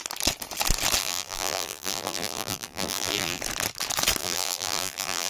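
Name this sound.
foil wrapper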